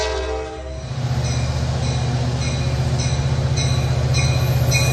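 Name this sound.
diesel locomotive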